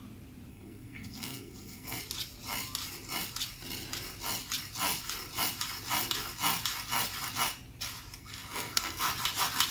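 A metal spoon scraping and rubbing inside a fine mesh strainer, pressing melted jaggery syrup through the mesh. It is a faint quick rhythm of scraping strokes, two or three a second, that pauses briefly near seven and a half seconds in and then goes on faster.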